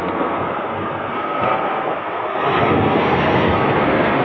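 Sea surf breaking and washing over a rocky shore, a steady rush of water that swells louder about two and a half seconds in as a wave breaks.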